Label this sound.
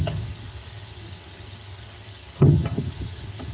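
darts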